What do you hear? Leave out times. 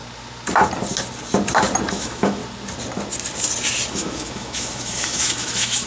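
Metal tool clinking and scraping against the hydraulic pump casing as the shaft seal is worked out of its bore.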